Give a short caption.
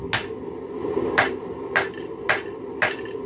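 Hand hammer forging a red-hot railroad spike on an anvil.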